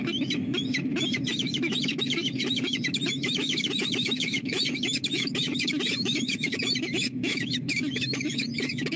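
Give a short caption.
A pair of peregrine falcons calling during a courtship bonding display in the nest scrape.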